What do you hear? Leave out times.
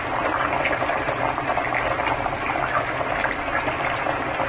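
Broth boiling hard in a metal stockpot: a steady bubbling with many small pops and crackles.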